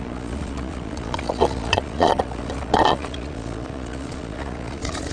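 Young Jindo dogs chewing and biting pieces of boiled pork, a handful of short bites, the loudest two about two and two and a half seconds in.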